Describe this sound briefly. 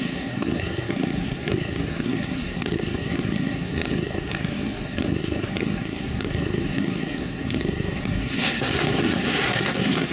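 Kitten purring close up, a faint low pulsing rumble.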